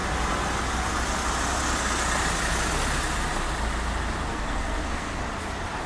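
City street traffic: a low engine rumble of passing vehicles over a steady wash of road noise. The rumble eases about four and a half seconds in.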